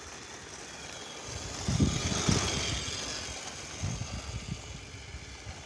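Large battery-powered RC buggy's electric motor whining with its tyres rushing on concrete, swelling as it drives close past about two seconds in, then fading as it pulls away. Low buffeting on the microphone at the same time.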